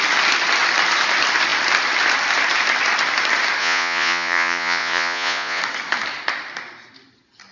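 Audience applauding, a dense, steady clapping that dies away near the end.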